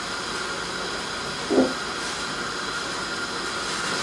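Steady hiss of a lit gas hob burner heating a glass saucepan of water and herb, with one brief low sound a little under two seconds in.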